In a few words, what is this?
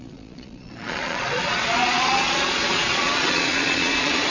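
vacuum cleaner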